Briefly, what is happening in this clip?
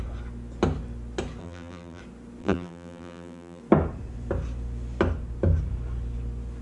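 Metal spoon clinking and scraping against a ceramic bowl as confectioner's sugar is stirred into melted butter for a glaze.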